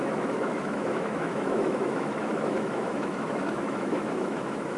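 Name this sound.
train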